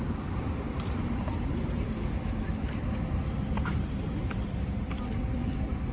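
Steady road traffic noise, a low rumble of passing cars, with a few faint clicks in the second half.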